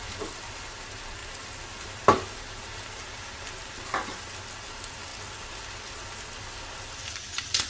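Strips of pork neck sizzling steadily in hot oil in a frying pan as they are stirred with a silicone spatula. A sharp knock sounds a little over one and a half seconds in, with a lighter one about three and a half seconds in.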